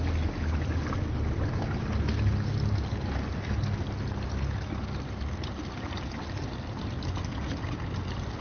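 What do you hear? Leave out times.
Thin stream of water from a stone fountain's spout splashing into the shallow basin, a steady trickling, with a low rumble underneath.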